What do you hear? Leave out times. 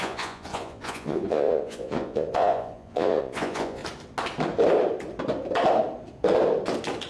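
Plastic cups being clapped, tapped and slapped down on the floor by several players at once in the cups game: a steady, repeating rhythm of hand claps and hollow cup knocks.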